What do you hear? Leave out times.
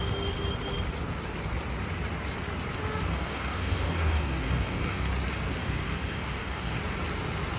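Street traffic noise: a steady rush of passing road vehicles.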